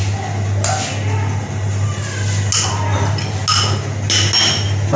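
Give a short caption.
Kitchen containers and dishes being handled and set down on a counter: a series of sharp knocks and clinks.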